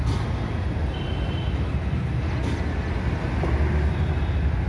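A car's engine running, a steady low rumble.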